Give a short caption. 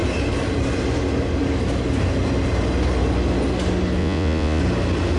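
Double-stack intermodal freight train's well cars rolling steadily across a bridge overhead: a continuous loud rumble of steel wheels on rail and bridge.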